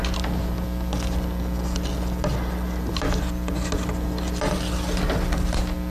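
Flat reed being woven through oak basket hoops: faint rustles and a few scattered clicks as the strip is pulled through and pushed tight, over a steady low hum.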